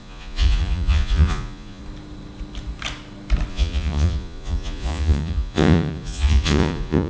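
Typing on a computer keyboard: scattered keystrokes and clicks, the loudest two a little before the end.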